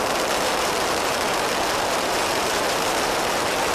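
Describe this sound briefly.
Onboard audio of an EasyGlider RC motor glider in flight: a loud, steady rush of air and hiss with the electric motor and propeller running under power.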